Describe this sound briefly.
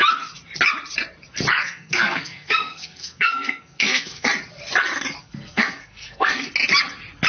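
Dense rapid knocking and clattering from a wooden whack-a-mole cat toy being batted.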